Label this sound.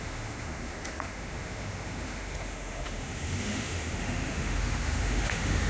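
street ambience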